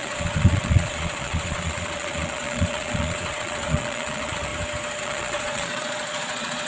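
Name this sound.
rooster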